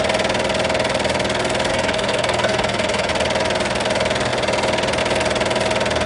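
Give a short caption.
Film projector running: a steady mechanical whir with a constant tone, unchanging throughout.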